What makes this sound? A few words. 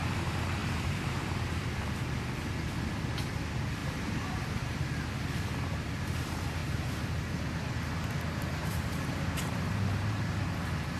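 vehicle engine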